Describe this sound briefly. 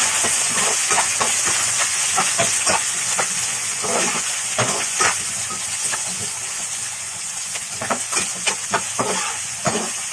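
Cubed onions and capsicum with chopped garlic and green chillies frying in hot oil: a steady sizzle with scattered sharp clicks and taps as a spatula stirs them in the pan.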